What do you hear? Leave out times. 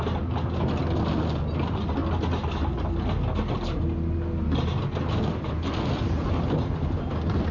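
Heavy excavator's diesel engine running steadily while its attachment crunches and tears apart a car's metal body, with frequent irregular clanks and scrapes.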